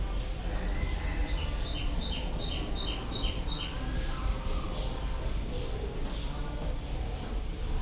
Soundscapes > Nature
Morning Ambience, Pai, Thailand (March 9, 2019)
Morning soundscape in Pai, Thailand, recorded on March 9, 2019. Features birdsong, gentle breeze and the peaceful early hours of the day.
Thailand, birdsong